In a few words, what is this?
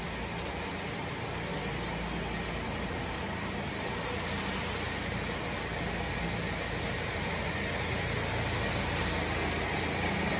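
combine harvester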